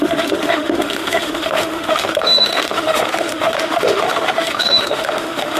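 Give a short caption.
A spatula and spoon scraping and stirring scrambled eggs against the sides and bottom of a stainless steel saucepan, a rapid run of small scrapes and clicks in two spells with a quieter stretch between, over a steady low hum.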